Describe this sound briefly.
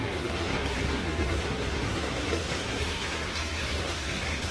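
Freight train wagons rolling on the rails: a steady low rumble of wheels with clatter.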